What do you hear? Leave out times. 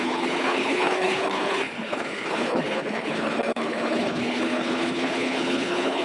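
Triumph Tiger 1200's three-cylinder engine accelerating hard.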